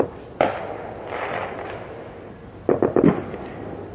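Neighbourhood fireworks going off with sharp bangs. Two come in the first second, the second one the loudest, then a quick cluster of four or five bangs about three seconds in.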